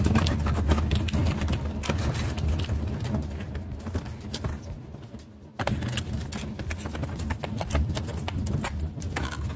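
Cardboard packaging and a glossy sticker sheet being handled and pulled free from the box: a dense run of crackling, rustling clicks, with a brief lull about five and a half seconds in.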